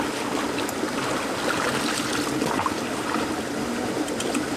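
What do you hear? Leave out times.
Shallow rocky stream running and trickling over stones, with a few short splashes and knocks from wading and a bamboo pole poked into the water.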